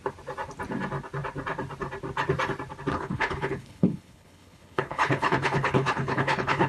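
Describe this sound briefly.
A coin scratching the coating off a paper scratch lottery ticket on a table.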